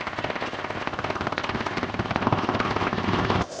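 Helicopter rotor chopping in rapid, even beats, growing louder, then cutting off suddenly near the end.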